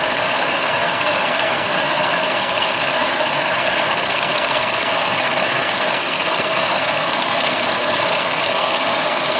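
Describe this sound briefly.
Model rocker-beam Stirling engine running, its linkage and flywheel giving a fast, even mechanical clatter.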